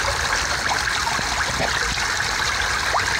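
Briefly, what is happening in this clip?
Small garden-pond waterfall splashing and trickling steadily into a koi pond, with a few faint ticks scattered through.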